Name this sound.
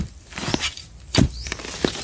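digging spade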